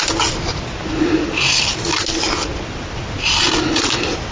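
Small scissors faintly snipping the corners off a square of patterned paper mounted on card: three short snips about two seconds apart, with light paper rustling between them.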